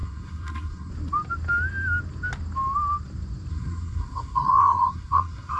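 A person whistling a short, wandering tune in several phrases, starting about one and a half seconds in, over a steady low hum and a few light clicks.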